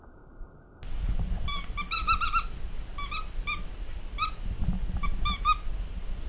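A corgi puppy plays with a plush hand puppet. About one and a half seconds in, short high squeaks begin in quick little clusters, a dozen or so over the next four seconds, over low thuds and rustling.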